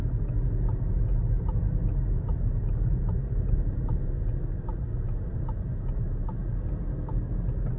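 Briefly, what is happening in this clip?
Inside a car's cabin, low engine and road rumble as it drives slowly, with a fast, even ticking running alongside and a few scattered knocks.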